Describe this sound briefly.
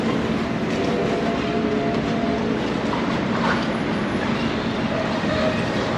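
Steady mechanical noise with faint humming tones running through it.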